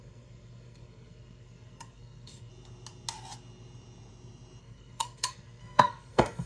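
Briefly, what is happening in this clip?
A few sharp knocks and clicks of a utensil against a frying pan as ghee is added.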